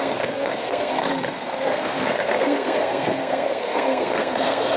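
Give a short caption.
Battery-powered Plarail toy train running along plastic track: its small motor whirs steadily, with frequent clicks and rattles from the wheels rolling over the track.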